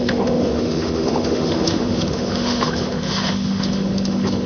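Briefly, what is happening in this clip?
Boat's outboard motor running at a steady low speed, with water splashing against the hull and occasional clicks and knocks.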